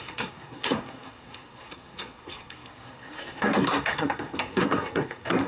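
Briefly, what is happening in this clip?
A BMW E39 front window regulator being handled inside the door frame: its metal rails and motor bracket clank, rattle and scrape against the door's inner sheet metal in irregular knocks.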